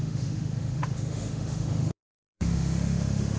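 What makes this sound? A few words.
motorbike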